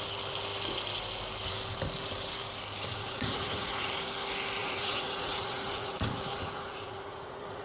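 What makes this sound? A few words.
frying food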